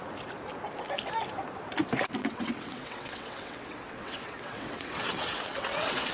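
Water poured from a small plastic cup onto the soil and seedlings of a garden bed, a splashing trickle that grows louder about four and a half seconds in. A couple of short knocks come about one and a half seconds in.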